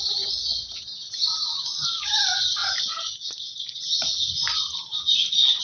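Kitten chewing and tearing at a piece of raw chicken, with scattered short wet clicks. A steady high hiss runs underneath, and a run of short chirping calls comes about one to two and a half seconds in.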